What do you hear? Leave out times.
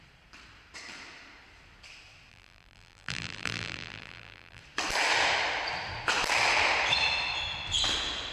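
A squash rally on a wooden-floored court.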